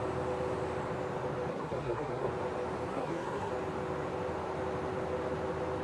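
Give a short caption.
Mack CH600 truck driving at a steady speed through a highway tunnel: an even engine and road drone with two steady humming tones under it.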